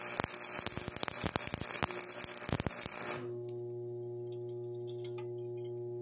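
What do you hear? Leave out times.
Stick (arc) welding a steel pipe coupling onto a steel plate.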